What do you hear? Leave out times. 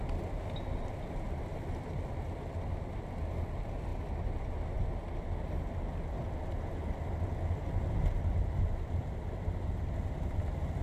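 Steady rumble of road traffic and vehicle noise.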